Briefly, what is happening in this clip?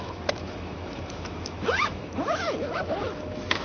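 Handling of a zippered fabric picnic bag on a plywood slide-out table.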